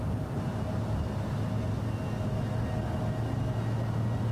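Boeing VC-25A (Air Force One) jet engines running at low thrust as it lines up on the runway, heard from afar as a steady low hum with a faint higher whine above it.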